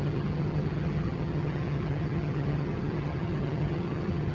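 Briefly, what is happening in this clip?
Steady low mechanical rumble with no distinct events, the kind of constant background noise that a large fan or an ice arena's air handling gives.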